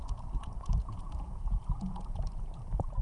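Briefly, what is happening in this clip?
Muffled underwater sound picked up by a GoPro in its waterproof housing while snorkeling: a steady low rumble of moving water with many scattered sharp clicks.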